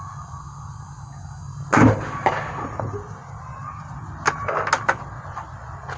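Air rifle firing one shot about one and a half seconds in: a single sharp crack with a short tail. A few fainter clicks and knocks follow about half a second to three seconds later.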